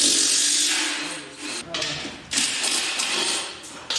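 Handheld power tool, most likely a cordless impact wrench, hammering on the bolts of the stump grinder's cutter wheel in about three bursts, the first the longest.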